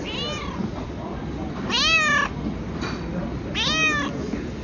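A cat meowing three times, the first call faint and the other two louder, each rising and then falling in pitch, over a steady low background hum.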